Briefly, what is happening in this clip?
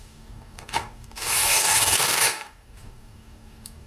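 Hercules 20V cordless drill-driver run in about eight separate bursts, backing out screws.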